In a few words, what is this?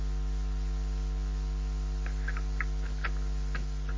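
record changer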